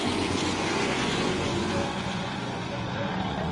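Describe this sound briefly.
A pack of street stock race cars' V8 engines running at low speed together, a steady multi-engine rumble with pitches drifting up and down as the field rolls in formation behind the pace truck.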